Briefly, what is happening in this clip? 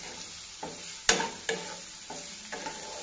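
Spatula stirring chopped onion, capsicum, carrot and chilli frying in a little oil in a non-stick pan.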